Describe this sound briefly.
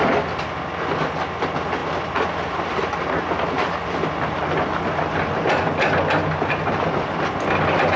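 Daewoo 175 LCV tracked excavator's diesel engine running.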